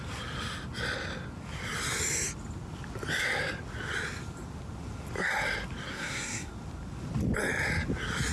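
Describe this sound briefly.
A man breathing hard with exertion during kettlebell swings.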